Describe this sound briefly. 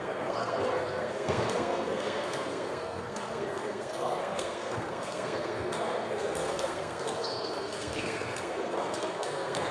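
Table tennis balls clicking off paddles and tables, irregular rally hits from several tables at once, over a steady murmur of voices in a large hall.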